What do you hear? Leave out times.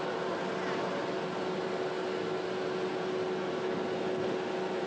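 A boat's engine droning steadily, heard on deck over water churning in its wake.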